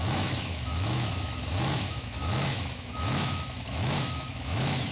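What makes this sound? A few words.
monster truck engine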